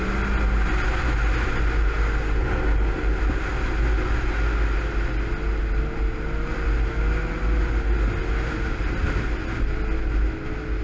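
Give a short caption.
Yamaha snowmobile engine running under way, with wind rumbling on a helmet-mounted camera's microphone. The engine note wavers.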